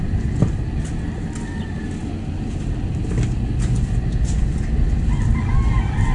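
Street ambience of a narrow residential alley: a steady low hum of distant traffic with a few light knocks, and a rooster crowing near the end.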